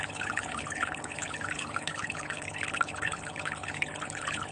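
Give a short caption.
Water trickling and splashing steadily into an aquarium, over a low steady hum.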